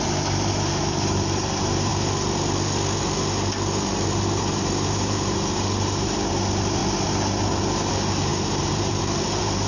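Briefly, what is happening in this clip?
Al-Ghazi Dabang 85 tractor running steadily while driving a gram (chickpea) thresher under load: a constant engine hum with the thresher's high whir over it.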